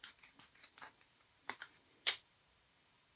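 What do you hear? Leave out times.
Utility knife scoring and cutting a foil-faced asphalt (STP) damping sheet, and hands handling the cut pieces: faint, scattered clicks and short scrapes.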